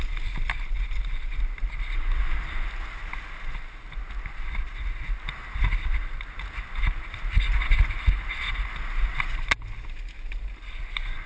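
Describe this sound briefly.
Wind buffeting the microphone and tyres crunching over a gravel trail as a mountain bike descends at speed.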